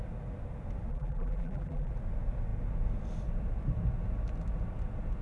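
Steady low rumble of a car's tyres and engine on the road, heard from inside the cabin while driving.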